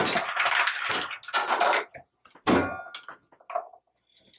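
Progressive reloading press, a Hornady Lock-N-Load AP, being cycled by hand: metal clatter and clanks from the ram stroke and the brass cases in the shell plate. A sharp clank with a short metallic ring about two and a half seconds in, then a few light clicks.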